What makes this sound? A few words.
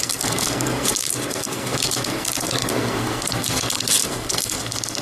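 card pack wrapper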